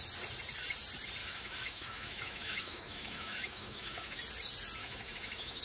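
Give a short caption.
Steady high-pitched drone of insects calling in the surrounding trees.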